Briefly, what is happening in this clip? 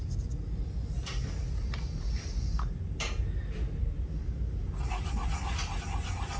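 Paintbrush scrubbing on a tempera paint cake: a scratchy rubbing in several short spells.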